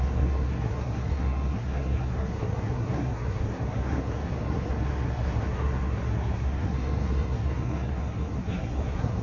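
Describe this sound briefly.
A heavy engine running steadily with a deep hum, under indistinct voices of people nearby.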